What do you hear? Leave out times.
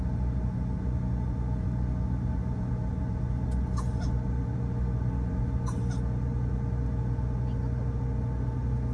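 Cabin noise of a Bombardier CRJ-900 taxiing: a steady low rumble from its rear-mounted General Electric CF34 turbofans at low power, with several steady whining tones over it. A few brief light clicks come and go.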